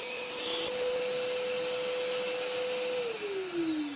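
Table saw and its connected dust extractor running with no load, a steady whine, then switched off about three seconds in, the pitch falling as they wind down.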